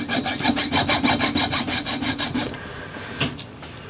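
Jeweller's saw cutting through a coil of 1 mm silver wire jump rings held against the bench peg, in rapid, even strokes that slow and fade after about two and a half seconds.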